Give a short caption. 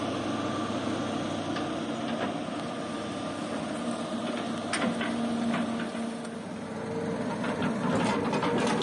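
Diesel engine of an old excavator running steadily at work.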